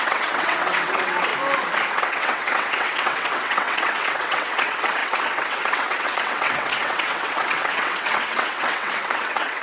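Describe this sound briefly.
Concert audience applauding steadily after the last chord of a viola and cello duo.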